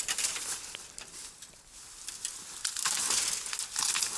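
Dry leaves and twigs crunching and rustling, with a sharp knock at the very start and heavier bursts of crackling rustle from about three seconds in.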